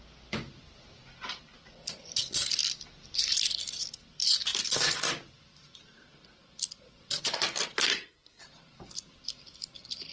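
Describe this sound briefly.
2-euro coins clinking against each other as a stack is handled and shuffled in the fingers. The clinks come in several short bunches.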